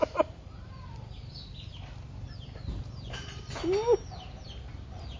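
Chickens clucking, with one louder rising cluck about four seconds in, over a run of short, high falling chirps. A few sharp clicks come right at the start.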